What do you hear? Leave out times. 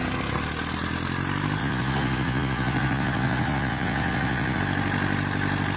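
1952 Ferguson TEA's four-cylinder overhead-valve petrol engine being cranked by its starter, which is engaged through the gear lever.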